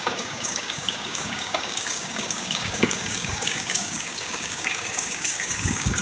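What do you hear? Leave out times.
Hail and heavy rain falling on a lawn and bare ground: a steady hiss dotted with many small sharp ticks of hailstones landing.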